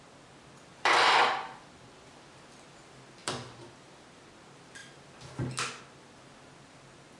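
Handling noises at a fly-tying vise: a loud scraping burst about half a second in that fades over half a second, then a sharp click and, near the end, two quick clicks close together.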